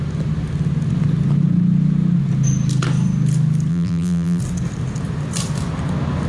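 Steady low machine hum that swells slightly about one and a half seconds in, with a few light clicks near two and a half and five and a half seconds in.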